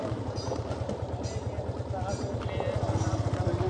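Motorcycle engine idling steadily, heard close up from the rider's seat, its firing beat even and unbroken.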